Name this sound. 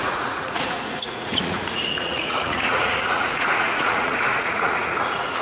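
table tennis ball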